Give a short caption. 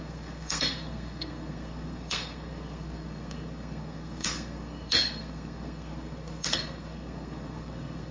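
Kitchen scissors and metal tongs cutting meat on a plate: irregular sharp metallic snips and clicks, about twenty of them.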